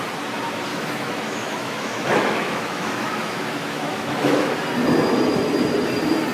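Steady background hiss with faint, indistinct voices from people in the room, louder about a third of the way in and again in the second half.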